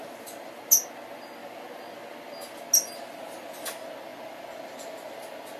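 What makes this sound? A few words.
handling noise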